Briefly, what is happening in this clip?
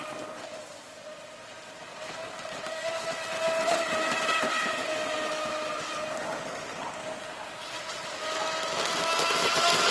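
Electric RC hydroplane running flat out, its Neu 2215 brushless motor and propeller giving a high, steady whine over the hiss of spray.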